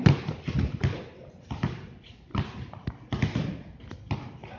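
A basketball bouncing on a hard court: about ten sharp thuds at uneven spacing.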